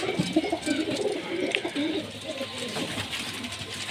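Domestic pigeons cooing, repeated low wavering coos.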